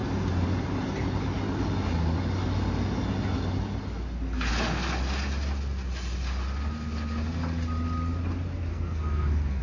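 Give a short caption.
Heavy diesel truck engine running, its pitch rising and falling, while a reversing alarm beeps in short runs several times.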